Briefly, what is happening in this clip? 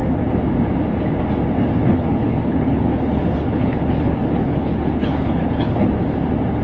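Inside a KiHa 75 diesel railcar: the diesel engine drones steadily under power.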